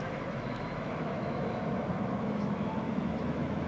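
Distant motor traffic: a steady low rumble that grows slightly louder.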